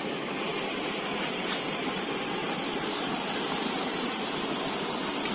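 Steady rush of river water spilling over a small concrete weir.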